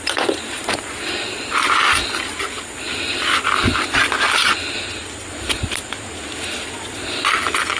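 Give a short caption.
Hands handling the bare root mass of a kimeng (Ficus microcarpa) bonsai: dry fibrous roots rustling and crackling in a few short bursts, with scattered sharp clicks.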